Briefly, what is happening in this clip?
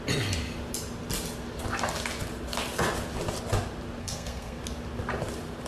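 Scissors working at the packing tape on a cardboard box: sharp clicks and scrapes of the blades, several in quick succession.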